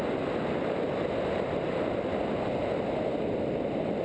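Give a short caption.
Steady, loud wind noise from air rushing over the microphone of an action camera held out on a pole during a tandem paraglider flight.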